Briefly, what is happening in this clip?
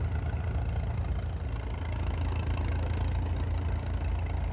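Vintage tractor engines running steadily at low revs as the tractors drive slowly past, one after another.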